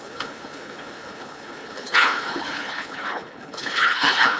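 Pot of whole mung dal bubbling on the stove, with two louder spells of bubbling about two and four seconds in.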